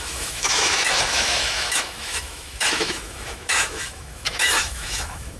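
Shovels scooping and scraping through heaped coarse sea salt, a string of irregular gritty crunches roughly a second apart as the salt is loaded onto a wooden hand-barrow.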